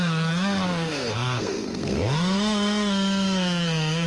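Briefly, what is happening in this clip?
Chainsaw running at high revs through a cut in a fir trunk. Its pitch sags and recovers over and over as the wood loads the chain, and drops sharply a few times when the throttle eases.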